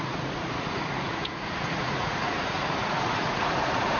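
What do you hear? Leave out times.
A steady rushing noise that slowly grows louder.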